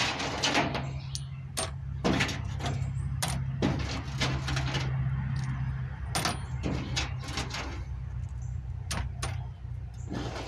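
Loose coins clinking on the metal of a dismantled clothes dryer as they are picked out of the lint and dropped onto a pile of change: a dozen or so irregular, sharp metallic clinks.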